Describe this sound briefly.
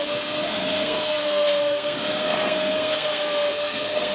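Vacuum cleaner running steadily, its hose nozzle held against a playing cat's fur. It gives a steady high whine that wavers slightly in pitch, over an airy rushing noise.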